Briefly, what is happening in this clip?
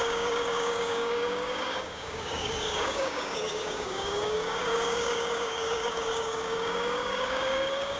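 Electric go-kart motor whining, its pitch rising as the kart accelerates out of each corner and dropping back as it slows for the next, several times over, with a steady high-pitched whine above it.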